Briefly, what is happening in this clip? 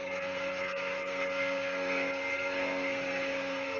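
Defu 368A key cutting machine running steadily, its electric motor spinning the rotary cutter as it mills a duplicate key blade, with a constant hum under a gritty grinding noise.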